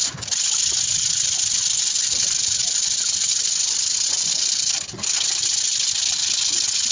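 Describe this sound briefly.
Rubbing and abrading the rusty steel tube legs of an office-chair base by hand.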